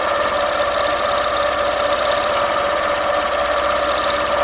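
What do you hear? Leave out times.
Domestic sewing machine running at one steady speed while free-motion quilting through layered fabric, its motor giving an even whine.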